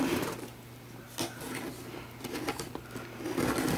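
A knife slitting the packing tape on a cardboard shipping box: faint scraping and rustling of tape and cardboard, with one sharp click about a second in.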